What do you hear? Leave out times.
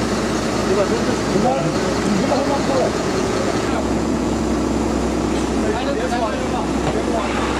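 Heavy truck engine idling steadily under indistinct voices.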